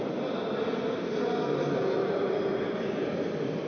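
Steady din of a reverberant indoor sports hall, with indistinct voices in the background.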